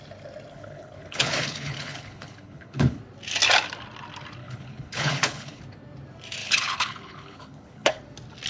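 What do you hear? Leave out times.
A bubble tea drink being made up: a run of short pours of liquid into a plastic cup, with several sharp knocks of containers set down on a wooden counter.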